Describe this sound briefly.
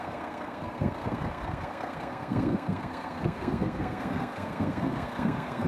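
Volvo FM truck pulling a semi-trailer drives slowly past, its diesel engine running.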